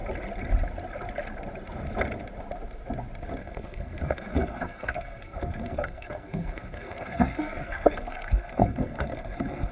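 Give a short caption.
Muffled water sounds heard through a camera held underwater: a low, even wash with irregular knocks and small clicks.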